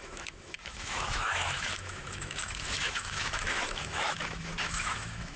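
An angler breathing hard after fighting a giant trevally, in ragged breaths, with sharp clicks and scuffs of tackle handling close to the microphone.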